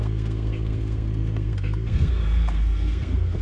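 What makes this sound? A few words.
engine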